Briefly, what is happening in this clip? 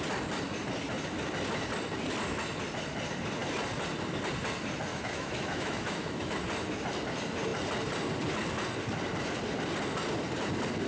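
Electric commuter train rolling slowly past close by: a steady rumble of traction and running gear, with wheels clattering over rail joints and points.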